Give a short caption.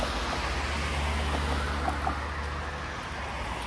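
Road traffic going by: cars and vans passing on the adjacent roadway in a steady wash of noise.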